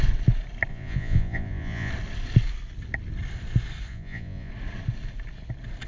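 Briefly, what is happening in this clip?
Skis scraping and hissing over a mogul run, with irregular low thumps and short clicks as the skier turns through the bumps, and wind buffeting the microphone.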